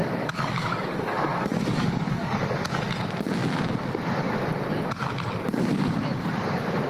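Aerial firework shells bursting overhead, a sharp bang about once a second over a steady rumbling wash of sound.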